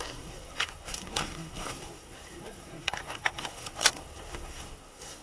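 Footsteps on a gravel and stone path: irregular sharp steps over a low hum and rumble. The sound drops away about four and a half seconds in.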